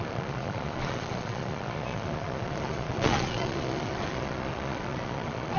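Inside a 2009 NABI 40-SFW transit bus under way: its Caterpillar C13 diesel engine and the road give a steady low drone. A brief clatter comes about three seconds in.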